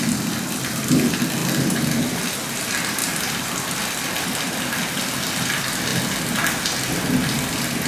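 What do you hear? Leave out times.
Steady rain from a monsoon thunderstorm, with drops ticking here and there.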